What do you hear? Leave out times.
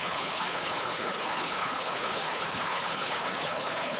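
Rubber-tyred MR-63 metro car running at speed through a tunnel, heard from inside the car: a loud, steady roar of the tyres and running gear with a steady high whine over it.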